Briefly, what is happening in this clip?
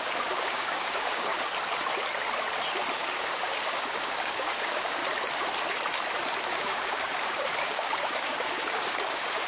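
Shallow forest stream running steadily over rocks and boulders.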